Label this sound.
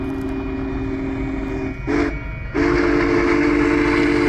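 steam locomotive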